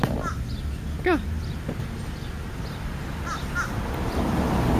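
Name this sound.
crow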